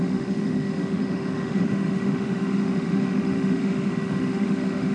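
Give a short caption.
Cabin noise of a Boeing 757-200 taxiing, heard from a seat just ahead of the wing: the turbofan engines run at low taxi power as a steady hum with a few high, steady whining tones.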